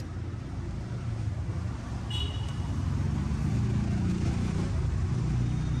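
A motor vehicle passing on the road, its engine rumble swelling to its loudest about four seconds in.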